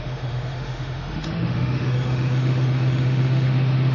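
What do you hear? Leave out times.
Pickup truck engine running steadily as the dual-rear-wheel 4x4 pickup moves slowly.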